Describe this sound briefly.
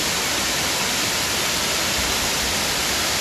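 Waterfall running with little water.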